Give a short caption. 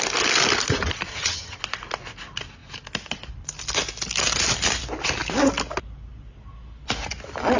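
Cardboard box and paper product cartons being handled and opened: rustling, crinkling and tearing in irregular bursts, with a few sharp clicks and taps between them.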